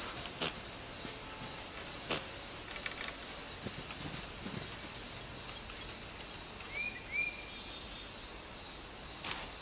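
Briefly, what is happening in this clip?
Woodland ambience sped up threefold.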